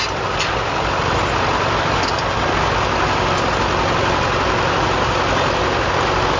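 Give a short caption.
Fordson County crawler bulldozer's engine running steadily as the machine tracks across the field.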